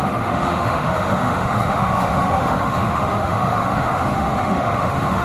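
Homemade blower-fed used-oil burner stove running at full flame: a steady, even noise of the blower fan and the burning oil.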